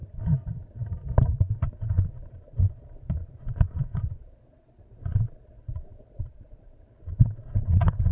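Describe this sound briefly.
Underwater camera being handled and shifted in a pond.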